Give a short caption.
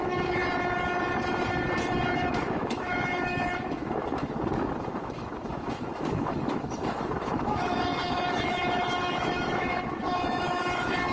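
Train horn sounding in five long blasts.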